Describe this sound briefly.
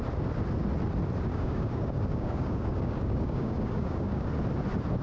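Steady road and wind noise of a car cruising on a highway, an even low rush with no changes.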